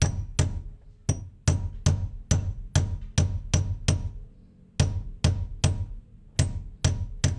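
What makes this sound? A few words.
hammer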